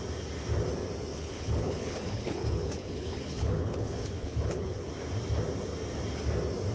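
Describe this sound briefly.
Stamping press shop noise: a steady machinery hum with frequent, irregular metallic clanks and knocks.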